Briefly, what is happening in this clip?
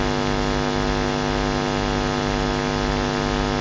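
Steady electrical mains hum: a low, even buzz made of a stack of steady tones, with no other sound over it.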